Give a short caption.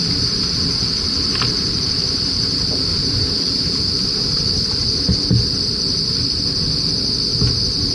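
Steady outdoor insect chorus, a continuous high-pitched trill that does not let up.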